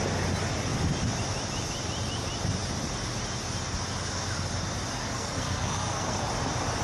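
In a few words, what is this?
diesel locomotive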